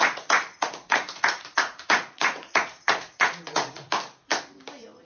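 A small group of people clapping together in a steady rhythm, about four claps a second, dying away near the end.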